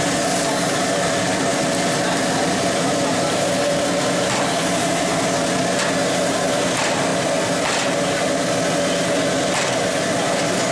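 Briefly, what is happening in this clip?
A few sharp knocks of a cleaver chopping frogs on a wooden chopping block, heard over a loud, steady din of machine hum and voices.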